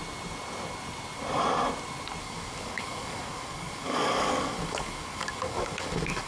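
A person breathing heavily close to the microphone: two long breaths about two and a half seconds apart, followed by a scatter of small sharp clicks and ticks.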